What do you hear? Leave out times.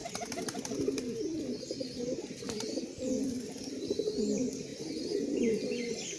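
Domestic pigeons cooing over and over in a continuous low warble while they feed, with scattered higher chirps of small birds.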